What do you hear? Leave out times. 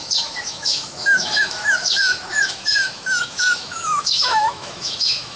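Young puppies squeaking and whimpering: many short, high cries in quick succession.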